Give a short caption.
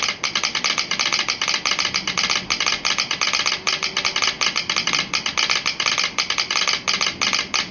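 Telegraph key and sounder clicking in rapid, irregular Morse patterns, with a few short pauses between groups: a railway delay telegram being sent by hand.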